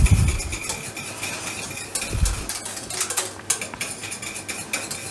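Two dull low thumps about two seconds apart as a saucepan of polenta is handled and stirred on a gas range. Under them runs a steady kitchen hum with a faint high whine.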